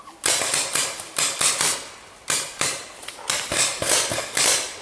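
Paintball markers firing, a rapid irregular string of sharp pops, well over a dozen shots, with a brief lull about two seconds in.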